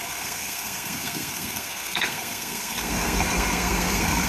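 Leyland semi-trailer truck's diesel engine running quietly at first, then louder and steady from about three seconds in as the truck moves. A single short metallic clink a little after two seconds.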